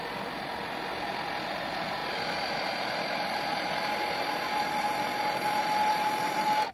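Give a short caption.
Hot Devil MAP gas hand torch burning with a steady hissing flame, with a thin whistle running through it, as it heats a steel branding iron.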